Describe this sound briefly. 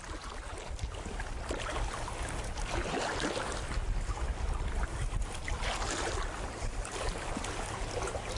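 Kayak being paddled through calm water: paddle blades dipping and splashing, and water running along the hull, with steady wind noise on the deck-mounted camera's microphone.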